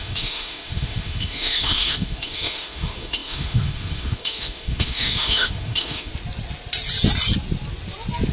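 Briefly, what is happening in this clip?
Sliced onions sizzling in oil in a black kadai (wok), stirred with a spatula, which gives repeated bursts of hiss with scrapes and clicks against the metal pan.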